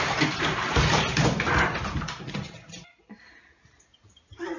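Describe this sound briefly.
Cats scrambling and splashing in a bathtub of water.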